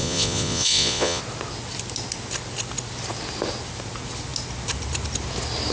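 Hair-cutting shears snipping through wet hair: a handful of separate, crisp snips spread out, the sharpest about a second in, over a low steady hum.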